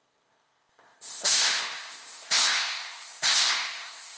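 Airless paint sprayer running while spraying epoxy floor paint: after a silent first second, its pump cycles with a loud hissing rush about once a second, each starting sharply and fading away.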